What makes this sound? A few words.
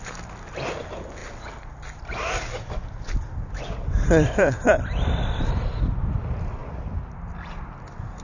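wind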